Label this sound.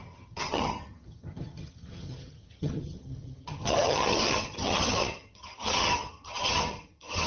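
hand tool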